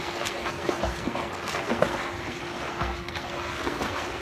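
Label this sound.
swimming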